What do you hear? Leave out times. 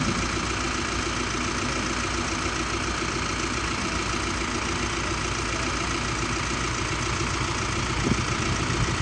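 Road vehicles idling in a queue at a railway level crossing.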